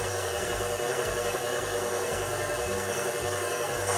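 KitchenAid stand mixer running steadily at low to medium speed, its motor humming, beating egg and flavourings into creamed butter and sugar, with a low regular pulse underneath.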